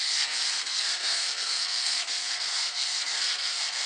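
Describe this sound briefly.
Sanding block with fine sandpaper rubbing back and forth over the primed surface of a B-1 bomber model panel.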